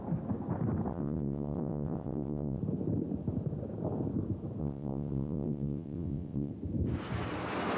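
A low, crackling thunder rumble that slowly dies away. About six and a half seconds in it gives way to the rushing roar of a jet airliner's engines as it climbs.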